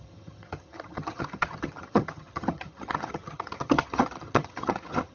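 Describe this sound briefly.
A cat scratching and pawing with its claws.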